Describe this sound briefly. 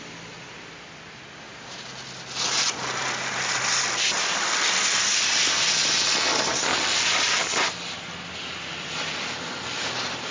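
Ground spinner firework (chakkara) hissing loudly as it whirls and sprays sparks.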